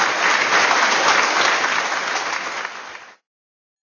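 Audience applauding, many hands clapping together; the applause dips slightly and then cuts off suddenly a little past three seconds in.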